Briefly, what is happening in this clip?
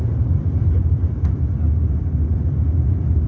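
Steady low rumble of an Airbus A300 airliner's engines and airflow, heard inside the passenger cabin.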